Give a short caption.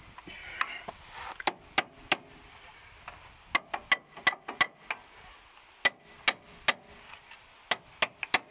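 Hammer blows on steel, driving an anti-seize-coated mounting bolt through the lower control arm bushing of a 2009 Chevrolet Aveo.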